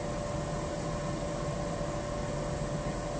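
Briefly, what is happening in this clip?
Steady hum of a large solid-fuel boiler's machinery (its fan and hopper feed motor running), with a constant mid-pitched whine over it.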